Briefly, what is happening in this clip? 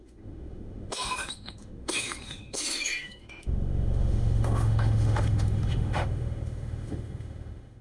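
A car tyre rolling slowly over objects and crushing them, in repeated bursts of cracking and crunching.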